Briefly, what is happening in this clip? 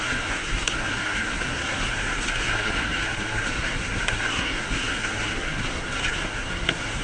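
Fast-flowing, silty river water rushing along a kayak's hull, with occasional short splashes from the paddle blades.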